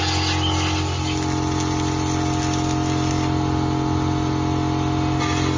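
Stick (arc) welding on the steel excavator boom: the arc crackling and hissing over a steady low machine hum.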